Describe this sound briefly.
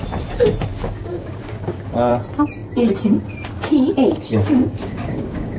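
Indistinct voices of people talking nearby, with a few sharp knocks and clicks.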